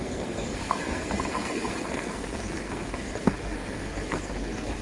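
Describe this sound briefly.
Insects chirping in short, evenly repeated high trills over faint outdoor background noise.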